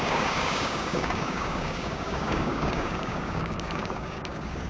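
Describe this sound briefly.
Alfa Romeo 33 1.5 4x4's flat-four engine running under load as the car drives along a muddy dirt track, heard from inside the cabin. Tyres splash through puddles, giving repeated swells of rushing hiss.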